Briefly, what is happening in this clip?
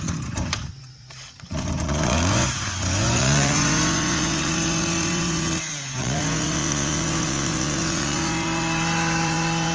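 Maruyama BC20 20cc two-stroke brush cutter being pull-started with its spring-assisted recoil.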